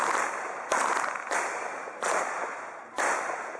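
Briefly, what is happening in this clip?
Pistol fire at steel targets: about seven single shots at an unhurried, uneven pace, each loud crack trailing off slowly.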